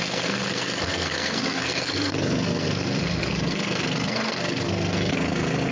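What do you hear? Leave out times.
Engine of a motorized outrigger boat (bangka) running steadily at cruising speed.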